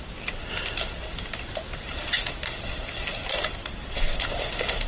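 Irregular light clicking from working a computer: a dozen or so short clicks at uneven spacing, the loudest a little over two seconds in and around three and a half to four seconds in.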